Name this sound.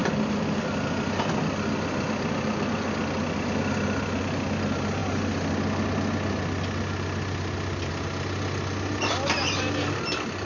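backhoe loader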